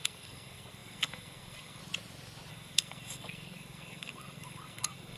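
A metal spoon clinking and scraping against a metal plate as rice and stir-fry are scooped up, a sharp clink about once a second over a low steady hum.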